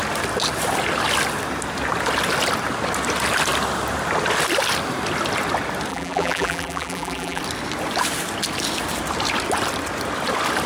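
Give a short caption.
River water splashing and sloshing in scattered bursts over a steady rush of water and wind.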